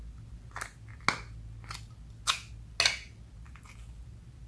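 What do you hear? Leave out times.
Pink fluffy slime being squeezed and peeled out of a plastic toy pizza-slice mold by hand.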